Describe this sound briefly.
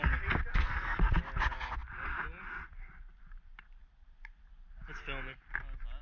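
Indistinct voices talking, in two stretches with a lull between, over a steady low rumble.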